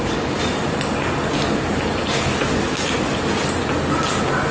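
Close-miked chewing of a soft frosted donut, with faint scattered mouth clicks over a steady background hiss.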